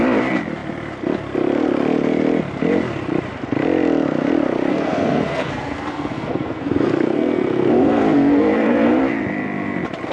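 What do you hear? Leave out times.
Kawasaki KX-F four-stroke single-cylinder motocross bike engine heard from on board while riding.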